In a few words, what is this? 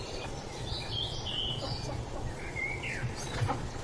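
chicken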